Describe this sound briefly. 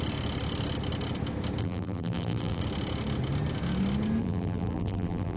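Caterpillar C13 ACERT diesel engine of a 2007 MCI D4500CL coach, heard from on board.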